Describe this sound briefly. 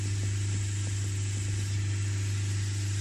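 A cobbler's shoe finishing machine running with a steady hum while a leather heel block is ground against its rough sanding band, cutting it at an angle to match the shoe's pitch.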